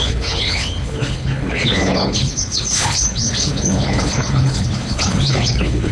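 Small birds singing: a few rising whistled notes, then a fast run of high chirps from about two to five and a half seconds in, over a steady low hum.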